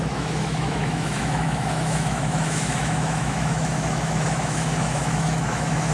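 Motor cruiser's engine running steadily under way, an even hum over a low, regular throb, with a wash of water and wind noise.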